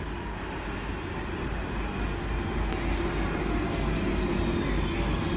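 London Underground 1992 Stock Central line train running into the station platform, its rumble growing steadily louder as it nears. A faint whine falls slowly in pitch as the train brakes, and there is a single short click about halfway through.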